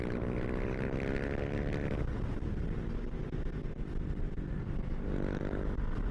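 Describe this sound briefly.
Yamaha NMAX scooter's single-cylinder engine running under way, its pitch rising and falling several times as the rider speeds up and eases off, over steady road and wind noise. A few short knocks are heard along the way.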